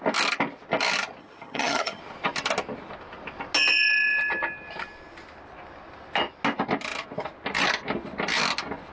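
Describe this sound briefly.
Socket ratchet wrench clicking in short, rapid back-and-forth strokes as a bolt is tightened.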